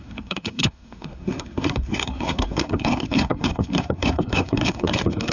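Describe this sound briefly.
A screw being driven into plastic trim with a long magnetic screwdriver extension.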